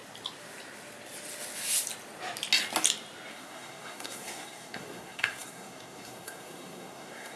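Wet eating sounds of milk-soaked bakorkhani flatbread: chewing and squelching, with a cluster of sharp wet clicks about two to three seconds in. A steel spoon scrapes and squishes through the soggy bread in a steel bowl, giving a few lighter clicks later on.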